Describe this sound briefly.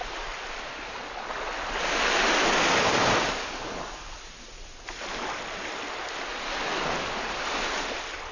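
Small ocean waves lapping onto a sandy beach: a soft steady hiss of water.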